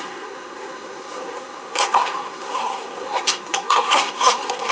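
Metal clinking and scraping against a tin can and bowl, a quick run of sharp clicks and scrapes with a short ring, starting about two seconds in.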